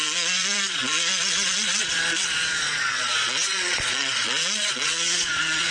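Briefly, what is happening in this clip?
Husqvarna TC 85 two-stroke motocross bike ridden hard, its engine revving up and dropping back again and again as the throttle opens and shuts. The engine runs the whole time, with short crackles over it.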